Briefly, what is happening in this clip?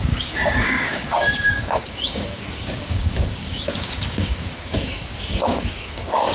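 Small birds chirping and twittering repeatedly. A metal spoon scrapes and taps in a metal kadai as melting sugar is stirred.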